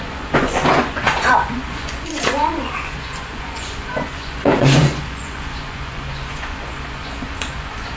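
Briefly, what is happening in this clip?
Metal forks clinking and scraping on a plate during a meal, in scattered sharp clicks.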